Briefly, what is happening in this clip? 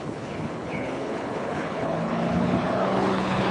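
Diesel locomotive engines of a trio of EMD yard locomotives droning steadily as the train approaches slowly from a distance.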